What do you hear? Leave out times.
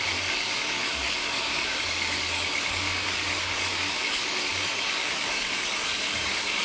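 Band sawmill running steadily, its band saw blade cutting through a large log.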